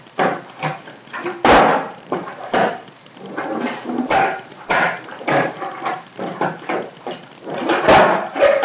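Skateboard on a concrete floor: the tail popping and the board slapping and clattering down in a string of sharp hits, roughly one every second, with the wheels rolling between them, as flatground tricks are tried and mostly not landed.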